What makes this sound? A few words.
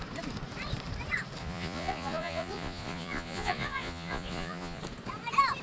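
children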